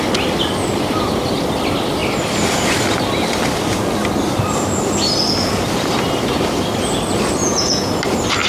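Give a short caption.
Small songbirds calling outdoors.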